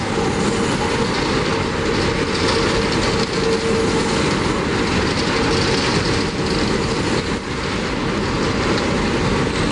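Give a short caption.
A freight train of covered grain hopper wagons rolls past on a curve: a steady rumble and clatter of steel wheels on rail. A held wheel squeal from the curve comes and goes over it.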